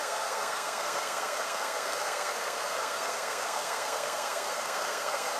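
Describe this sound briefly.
Hair dryer blowing steadily.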